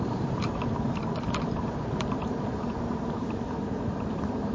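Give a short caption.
Steady road rumble from riding a Xiaomi M365 Pro electric scooter, with scattered short clicks and knocks through it.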